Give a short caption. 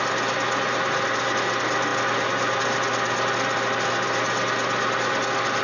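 Metal lathe running steadily, its spindle and chuck turning at speed, giving a constant gear hum with several steady whining tones.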